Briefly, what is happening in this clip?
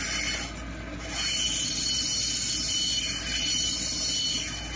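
Plume agate held on a dop stick grinding against a spinning cabbing-machine wheel: a steady, high scraping hiss over the machine's hum. The hiss breaks off in short pauses each time the stone is lifted off the wheel.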